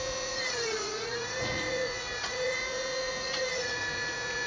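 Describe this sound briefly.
Whine of a 1967 Lansing Bagnall FRER3 battery-electric reach truck's motor, high and steady, dipping in pitch a few times.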